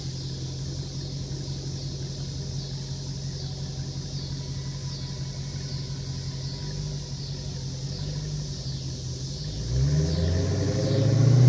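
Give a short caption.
Dodge Charger Hellcat's supercharged V8 running off in the distance at a steady low note.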